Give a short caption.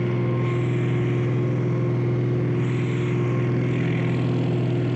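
John Deere 5105 tractor's three-cylinder diesel engine running steadily under load, pulling a two-bottom mouldboard plough through soil.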